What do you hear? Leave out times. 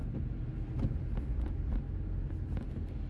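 Car cabin noise while driving: a steady low rumble of engine and road noise.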